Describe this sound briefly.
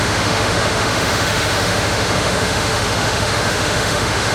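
Construction plant engines running steadily, a continuous even hum with no change in pace.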